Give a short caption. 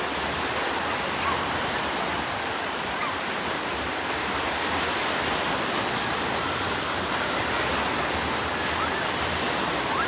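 Sea surf on a sandy beach.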